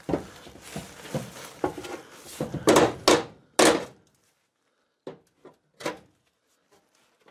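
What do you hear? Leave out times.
Hammer knocking inside a kitchen sink cabinet at the old sink fittings: several light taps.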